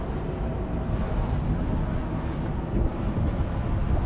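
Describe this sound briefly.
Wind buffeting the microphone aboard a sailboat under sail, a loud steady rumble over the rush of wind and water.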